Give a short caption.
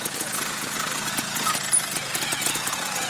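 Trial motorcycle engines revving over a steady noisy background, with a run of rising and falling revs late on as a rider works the throttle.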